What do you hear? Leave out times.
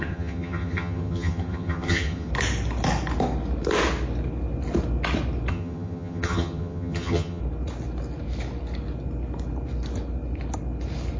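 Belgian Malinois gnawing and crunching a beef rib bone: irregular cracks and crunches.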